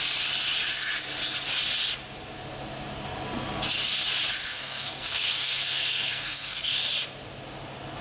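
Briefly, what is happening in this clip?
Compressed-air blow gun cleaning chips and coolant off a freshly machined threaded part in a CNC lathe, in three hissing blasts.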